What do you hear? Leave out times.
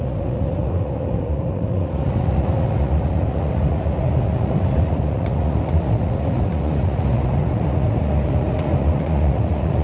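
KTX high-speed train running at speed, heard from inside the passenger cabin: a deep, steady rumble with a faint steady whine and a few light ticks.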